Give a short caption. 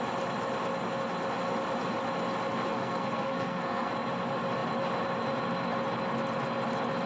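Heavy manual engine lathe, a Monarch, running under load while taking a heavy roughing pass on a steel bar.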